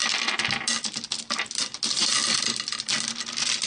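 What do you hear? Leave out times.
Cellophane wrapper of a lollipop crinkling as it is twisted and pulled off, with two short vocal sounds.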